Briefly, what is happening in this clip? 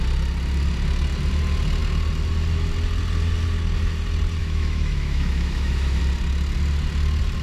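Go-kart engine running from on board at racing speed, its revs rising and falling as the kart goes through the corners.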